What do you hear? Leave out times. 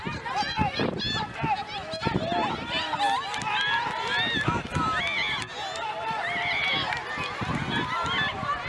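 Many high-pitched voices shouting and calling at once across a youth soccer field, spectators and players urging on play, with no clear words.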